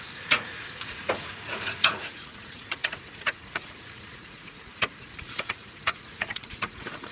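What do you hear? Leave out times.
Chicken thighs sizzling on the hot grate of a Pit Barrel Cooker, with scattered clicks and knocks as the pieces are shifted around on the metal grate.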